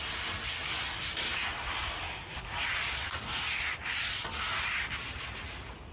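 Wet cloth rag rubbing back and forth across a soapy griddle top in a series of swishing wipe strokes, washing off the factory pre-oil. There is a small tick about three seconds in, and the strokes grow quieter near the end.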